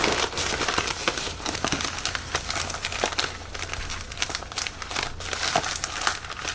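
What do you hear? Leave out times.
White plastic poly mailer bag crinkling and rustling as hands grip and pull at it to get it open, in irregular crackles.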